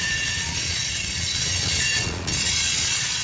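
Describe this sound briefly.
Freight train's gondola cars rolling past with a low rumble, their wheels squealing in several steady high tones.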